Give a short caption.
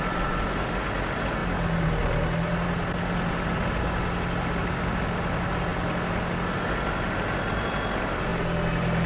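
Branson tractor's diesel engine running as the tractor drives down the trailer ramps and across the pavement.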